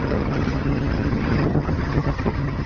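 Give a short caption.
Wind buffeting the microphone as a mountain bike runs fast down a dirt trail, with the tyres rolling over dirt and stones and many small knocks and rattles from the bike over bumps, without a break.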